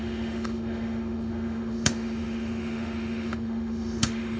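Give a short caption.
Handheld butane torch hissing in passes over wet epoxy resin, over a steady background hum.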